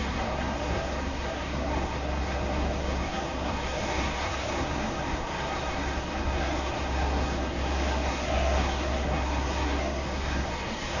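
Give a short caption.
John Deere 2025R compact tractor's three-cylinder diesel engine running steadily from the driver's seat.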